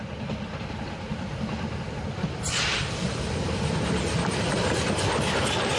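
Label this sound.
steam locomotive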